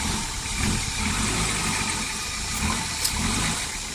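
Nissan Patrol 4x4's engine running at low revs as it crawls over rocks, the revs swelling and easing unevenly.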